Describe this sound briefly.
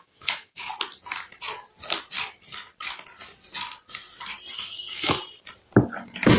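Scissors snipping through a glossy plastic packaging wrapper.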